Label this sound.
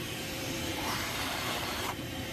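power tool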